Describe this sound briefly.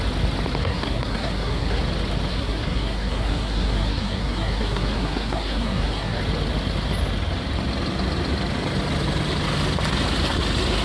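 Distant rush of flood water pouring through a dam's open spillway gates.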